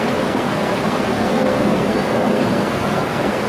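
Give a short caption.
Steady, even hiss of rain falling.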